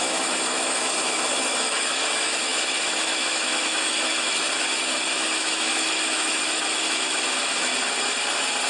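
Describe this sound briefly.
Husqvarna snow thrower's two-stroke engine running steadily at a fast governed speed, set to about 3800 rpm after a governor adjustment, and sounding healthy.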